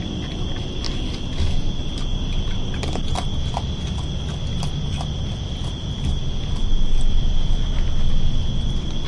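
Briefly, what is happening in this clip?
Raccoon crunching dry pet-food kibble.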